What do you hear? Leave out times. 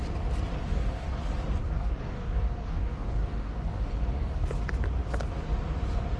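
Steady low rumble with a faint hum: the background noise of a large store.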